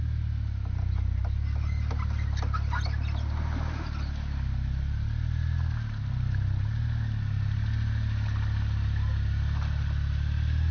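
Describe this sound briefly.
Jeep Wrangler Rubicon's engine running at low revs, its pitch stepping up and down with the throttle while crawling an off-road trail.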